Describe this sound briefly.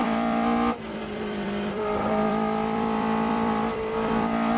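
Ginetta G16 sports racer's engine heard from the open cockpit at racing speed.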